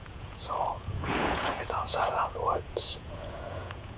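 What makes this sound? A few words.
whisper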